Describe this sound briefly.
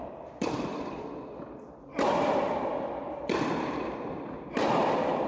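Tennis ball being struck by a racket and bouncing on a hard indoor court.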